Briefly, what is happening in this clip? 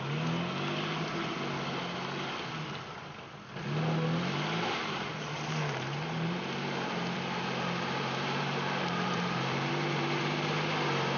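Mercedes-Benz Unimog engine labouring through deep mud, its pitch rising and falling as the throttle is worked.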